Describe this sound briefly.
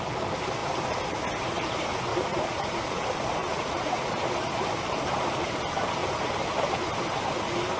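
Small stream flowing steadily: an even, unbroken rush of running water.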